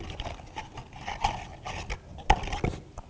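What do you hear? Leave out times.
Shell castanets made from seashells being put back into a small metal bowl: irregular clicks, clatters and scrapes of shell on shell and on metal.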